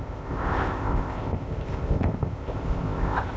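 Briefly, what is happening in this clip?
Open-sided vehicle on the move: steady engine and road rumble with wind buffeting the microphone.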